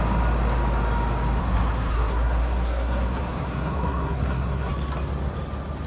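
John Deere tractor's diesel engine running steadily as it pulls a loaded trailer, with a high whine over the engine note, slowly fading as it moves away.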